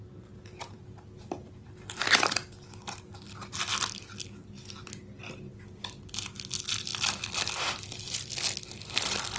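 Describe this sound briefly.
Clear plastic bag crinkling and rustling in irregular bursts as hands handle and unwrap a small amplifier circuit board.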